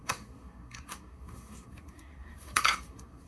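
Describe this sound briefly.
Small plastic clicks and taps from an Oral-B kids' electric toothbrush being put back together by hand, as an AA battery and the red bottom cap are fitted into the handle.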